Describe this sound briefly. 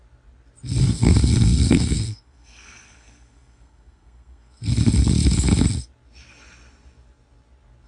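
A man snoring in his sleep.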